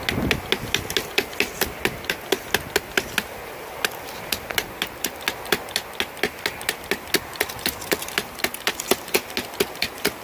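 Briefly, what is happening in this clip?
Small hatchet of a Gootoop multi-tool chopping at the base of a thin wooden stem.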